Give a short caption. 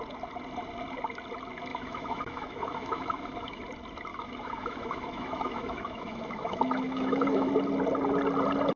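Underwater rush and bubbling of water heard through a camera's waterproof housing.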